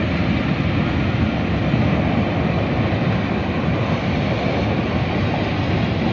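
Flash-flood torrent of muddy water and boulders rushing past: a steady, loud, deep rushing noise that does not let up.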